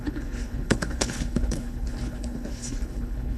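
Irregular light clicks and taps of a laptop being operated, over a steady low hum.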